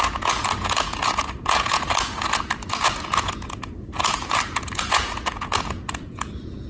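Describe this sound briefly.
Plastic Rubik's Cube being turned by hand, its layers clicking and clacking in runs of quick turns. The runs are broken by pauses.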